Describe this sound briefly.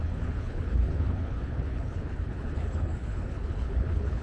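Low, steady rumble of city street traffic.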